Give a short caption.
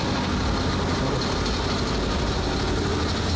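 Many motorcycle engines running together in a steady low rumble, with no single rev standing out.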